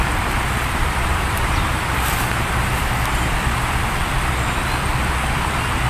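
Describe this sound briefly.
Shallow river rapids: water rushing over rocks with a steady hiss.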